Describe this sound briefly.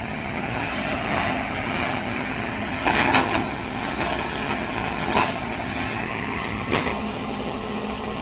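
JCB tracked excavator's diesel engine running steadily under load while it digs into an earth-and-rock hillside, with frequent irregular knocks and clunks as the bucket strikes soil and stone.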